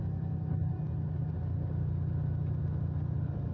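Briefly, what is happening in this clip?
Cessna P210's turbocharged six-cylinder piston engine running steadily at low taxi power, heard from inside the cockpit as an even, low drone.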